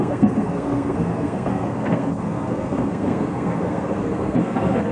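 Tokyu 8000-series electric train running along the track, heard from inside its front cab: a steady rumble of wheels and running gear.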